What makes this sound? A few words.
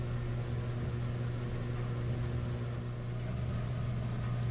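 hum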